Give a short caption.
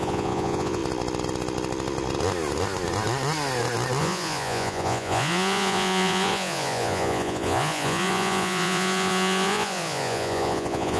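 Solo 6651 two-stroke chainsaw bucking logs into firewood on a sawbuck. It revs up into each cut, sags a little in pitch as the chain bites, and drops back to idle between cuts, about eight cuts in all.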